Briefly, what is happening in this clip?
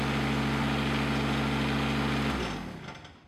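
A short high beep.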